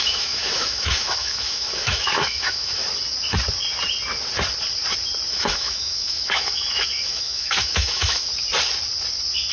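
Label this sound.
chopping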